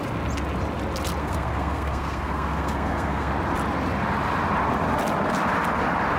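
Bicycle tyres rolling on asphalt with a steady rush of wind and road noise that grows louder past the middle, and scattered sharp clicks and ticks.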